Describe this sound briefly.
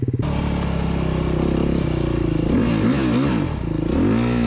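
Enduro motorcycle engine under load on a steep sandy climb, its revs rising and falling again and again with the throttle.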